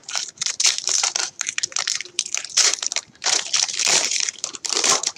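Foil wrapper of a trading-card pack crinkling and crackling as hands work it open: a dense, irregular crackle.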